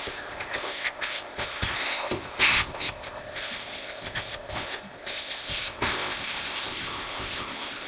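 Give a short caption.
Canister vacuum cleaner running with a steady motor whine as its nozzle is pushed across a wooden floor.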